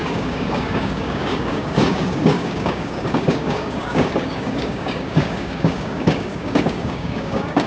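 Passenger train cars rolling along, with a steady rumble and the wheels clacking over rail joints about once a second.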